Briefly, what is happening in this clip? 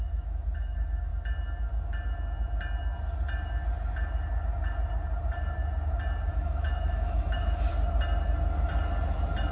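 Freight train rolling past on the rails: a steady low rumble with a steady tone riding over it and a few sharp clicks.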